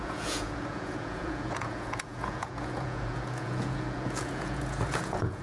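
Trading-card box being handled as the next box is opened: a few scattered light clicks and taps over a steady low hum.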